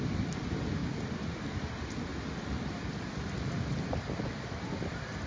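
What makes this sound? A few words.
thunderstorm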